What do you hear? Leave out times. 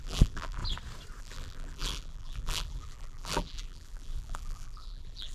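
A knife cutting and scraping through a slaughtered goat's hide and fur in short, irregular strokes.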